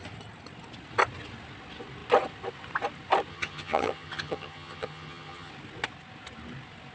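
Pieces of meat dropped by hand into a pan of simmering spiced broth: a string of short plops and splashes, about seven or eight in all, bunched in the middle and ending with one more about five and a half seconds in, over a steady low hiss.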